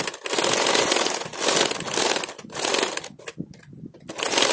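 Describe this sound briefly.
Electric domestic sewing machine stitching lace trim onto fabric.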